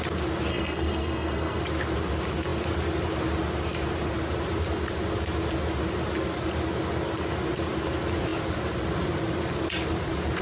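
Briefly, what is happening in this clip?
Close-up eating with the fingers: scattered short wet clicks and squishes of chewing and handling rice and chicken.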